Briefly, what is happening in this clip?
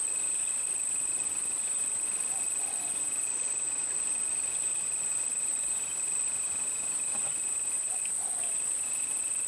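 Steady, high-pitched drone of insects (crickets or cicadas) calling without pause.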